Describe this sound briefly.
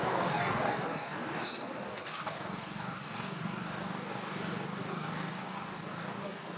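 Outdoor background noise.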